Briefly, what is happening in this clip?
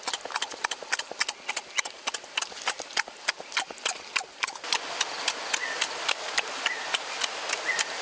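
Rapid, irregular wet smacking and clicking of eating by hand: fingers tearing soft cooked fish flesh and open-mouthed chewing.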